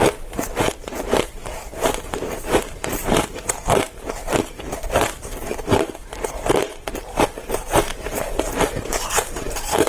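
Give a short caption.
Frosty packed ice being bitten and chewed close to the microphone.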